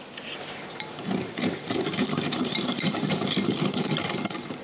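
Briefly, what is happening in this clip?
Wire whisk beating a thin milk mixture in a glass bowl.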